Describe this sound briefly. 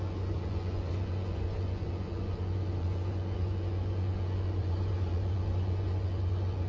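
Steady low drone of a truck's engine heard inside the cab while cruising on the highway.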